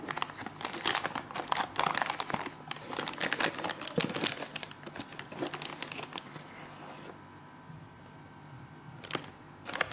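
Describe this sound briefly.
Packet of crème pâtissière powder crinkling and rustling as it is opened and emptied into a stainless steel saucepan, in several bursts.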